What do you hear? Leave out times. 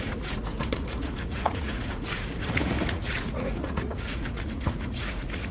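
A silicone spatula stirring mayonnaise-dressed shredded cabbage and carrot in a stainless steel bowl. The sound is a faint run of irregular scraping and rubbing strokes as the coleslaw is turned over against the bowl.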